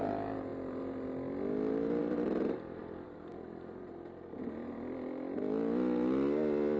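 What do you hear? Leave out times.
Dirt bike engine repeatedly revving up and easing off on a rough trail, with frequent short knocks and clatter over rocks.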